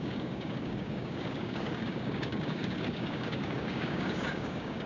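A large fire roaring steadily, with faint crackles scattered through it.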